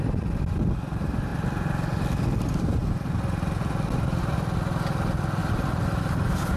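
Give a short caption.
A vehicle driving along, its engine running steadily with a low rumble.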